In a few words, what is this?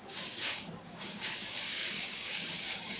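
hand rustling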